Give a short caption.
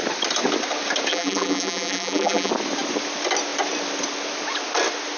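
Scattered light clicks and knocks of dock hardware and tools being handled.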